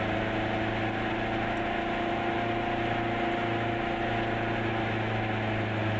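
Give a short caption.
Car engine running and tyre noise on the road, heard from inside the cabin while driving at a steady speed. The engine note drifts slightly up and down.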